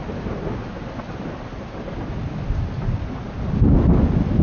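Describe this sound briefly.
Thunderstorm: steady rain.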